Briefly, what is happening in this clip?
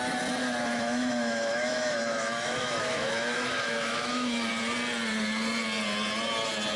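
Outboard motors of 30 hp racing tunnel boats running flat out: a steady, high engine drone whose pitch wavers a little as the boats run past.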